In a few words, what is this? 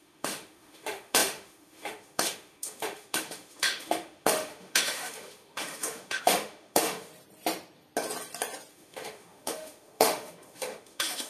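spatula stirring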